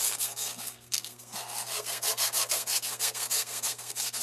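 A strip of 320-grit emery cloth pulled back and forth around a revolver's steel cylinder arbor, shoe-shine style, polishing it smooth. It makes a rasping rub in quick, even strokes that settle into a steady rhythm after the first second or so.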